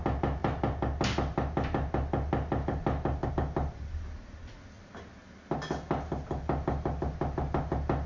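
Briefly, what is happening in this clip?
A large knife chopping rapidly on a thick round wooden chopping board, mincing shrimp.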